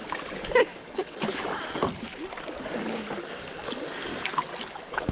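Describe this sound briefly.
Paddle strokes and water washing and dripping against a plastic sit-on-top kayak hull, with a few short splashes.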